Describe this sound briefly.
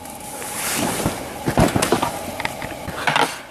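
Scuffling and shuffling of a staged hand-to-hand fight, with several sharp knocks or blows.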